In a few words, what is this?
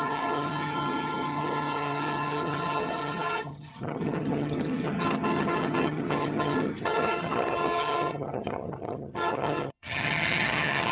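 vehicle horn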